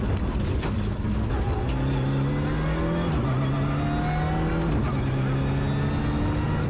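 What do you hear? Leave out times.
Rally car engine heard from inside the cockpit at full throttle, climbing in pitch and dropping back at each gear change, several times in a row, over loud tyre and road noise.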